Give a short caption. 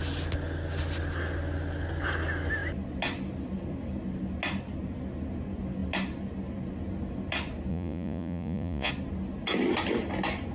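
Steady low hum with a single click.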